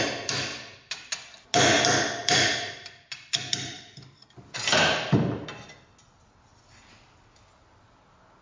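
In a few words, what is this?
hammer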